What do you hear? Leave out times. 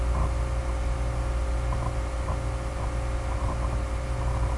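Steady low electrical hum with background hiss, and a few faint small clicks scattered through it.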